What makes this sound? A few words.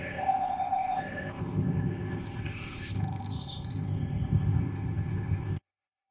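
level crossing alarm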